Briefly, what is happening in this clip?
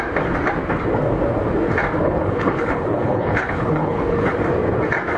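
Seibu 9000 series commuter electric train running between stations, heard from inside the car: a steady rumble of wheels on rail with repeated rail-joint clacks and a faint steady hum.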